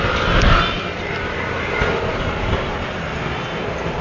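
Roadside traffic noise: a low, steady vehicle rumble that swells briefly about half a second in, then settles.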